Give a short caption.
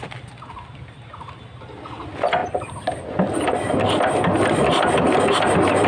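VST 130 DI power tiller's diesel engine being turned over by its hand crank.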